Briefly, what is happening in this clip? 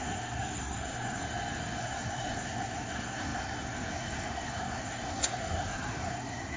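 Electric swing gate operators (Linear Pro Access PRO-SW3000XLS and PRO-SW3200XLS) whining steadily as they swing a double chain-link gate open.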